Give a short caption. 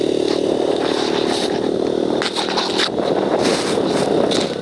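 Off-road buggy engine running under way, heard from on board, with scattered knocks and rattles from the frame.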